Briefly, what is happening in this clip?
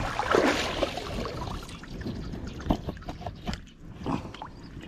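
Handling noise at the waterline.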